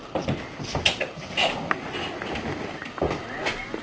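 A few irregular soft footsteps and light knocks, with small clicks, over a quiet studio room.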